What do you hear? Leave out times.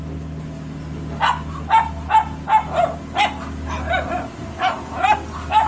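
A dog barking and yipping repeatedly in clusters of short barks. Under it runs the steady low hum of a heavy machine's diesel engine idling.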